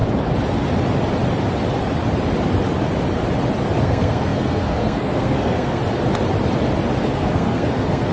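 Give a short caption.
Steady rush of a fast mountain stream, an even noise that does not change.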